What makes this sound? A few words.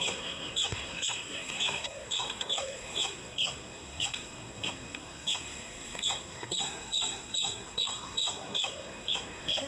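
squirrel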